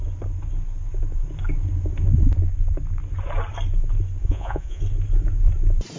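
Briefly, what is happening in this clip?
Underwater recording: a heavy low rumble of water against the microphone, with scattered clicks and knocks from a Suick Thriller jerkbait and its metal tail as it is jerked through the water.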